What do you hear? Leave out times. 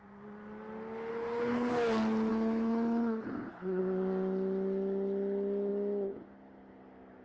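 Porsche 718 GT4's flat-six engine through a Soul Performance race exhaust, accelerating at moderate throttle.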